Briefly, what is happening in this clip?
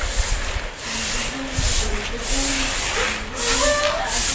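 Dry paddy being scooped by hand across a hard earth floor into a bamboo winnowing basket: repeated hissing rustles of grain, one stroke after another.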